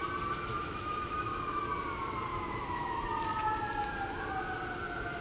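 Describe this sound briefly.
Several sirens wailing at once, overlapping, each rising and falling slowly in pitch.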